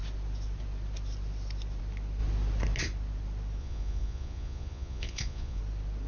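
Disposable lighter being struck: a sharp click about two and a half seconds in as it lights, and a second, weaker click a couple of seconds later.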